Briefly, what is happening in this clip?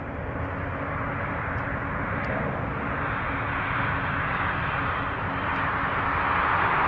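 Distant jet engine noise from a Boeing 737-500's CFM56-3 turbofans as the airliner climbs away after takeoff.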